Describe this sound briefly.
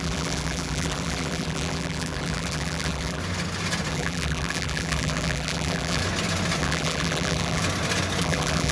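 Diesel engine of a tracked rice combine harvester running steadily under load while it cuts and threshes rice, a constant low engine hum under a dense, even mechanical noise.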